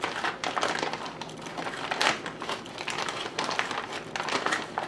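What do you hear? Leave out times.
A Mountain House foil freeze-dried meal pouch crinkling as a long-handled spoon stirs rehydrated chicken fajita filling and seasoning inside it: a continuous, irregular run of crinkles and small clicks.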